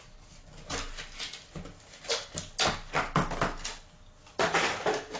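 An empty coffee cup is knocked over on a tabletop: a run of sharp knocks and clatter, then a sudden louder knock near the end, mixed with handling of a cardboard card box.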